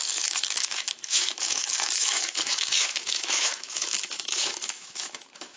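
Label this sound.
card pack wrapper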